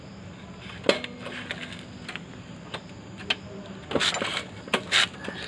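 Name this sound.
handling noise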